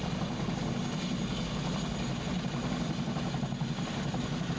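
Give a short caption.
Boeing Chinook HC4 twin-rotor helicopter taxiing on the ground, its tandem rotors turning and twin turboshaft engines running steadily, with a high turbine whine over the deep rotor noise.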